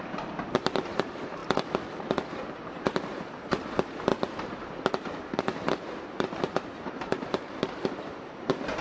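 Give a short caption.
Aerial fireworks display: shells bursting overhead with a dense, irregular run of sharp cracks and pops from crackling stars, over a continuous rumbling haze.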